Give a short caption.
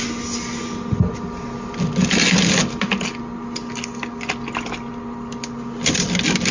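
Hands handling a frozen plastic water bottle in a portable fridge-freezer's wire basket: crinkling and rattling in short bursts.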